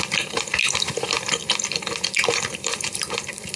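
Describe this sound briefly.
Close-miked wet chewing of a mouthful of boiled ghost shrimp meat: many quick, irregular wet clicks and smacks of the mouth.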